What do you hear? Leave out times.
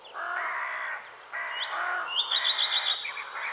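Crows cawing again and again.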